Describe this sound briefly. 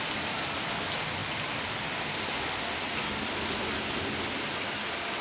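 Heavy downpour: a steady, loud hiss of rain pouring down.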